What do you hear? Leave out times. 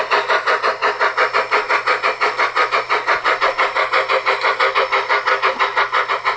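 Steam locomotive sounds from a SoundTraxx Blunami steam sound decoder playing through the tender speaker of a G-scale Aristocraft C-16 model.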